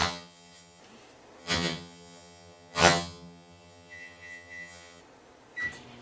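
Microwave oven being loaded and started. There are three knocks of the door opening and shutting, the last the loudest. A quick run of keypad beeps follows, then a single start beep, and the microwave's low running hum begins.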